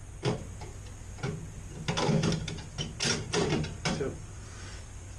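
A clear plastic bag crinkling and metal gas-burner tubes clinking as they are handled. There is a single click about half a second in, then a burst of rustles and clinks in the middle.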